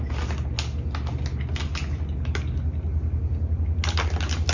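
Crinkling and crackling of a plastic candy bag as a hand rummages in it for a gummy: irregular crisp crackles, bunched about four seconds in, over a steady low hum.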